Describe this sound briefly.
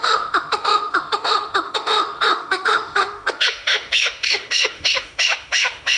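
Chukar partridge calling.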